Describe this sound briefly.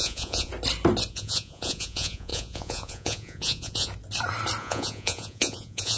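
Wire whisk beating runny cake batter in a stainless steel bowl: rapid, irregular scraping and ticking of the wires against the metal.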